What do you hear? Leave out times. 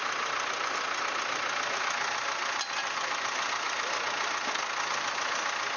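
Tractor diesel engines running while ploughing. First a vintage tractor pulls a mounted plough.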